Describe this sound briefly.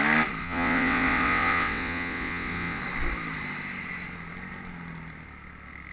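Kawasaki KX250F four-stroke single-cylinder motocross engine heard from the rider's helmet, revving up and down in surges through gear changes and throttle, with a few knocks from the bike hitting bumps and ruts over a rushing noise.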